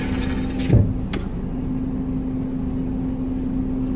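Steady hum of a parked car running, heard from inside the cabin, with one sharp thump about a second in and a faint click just after.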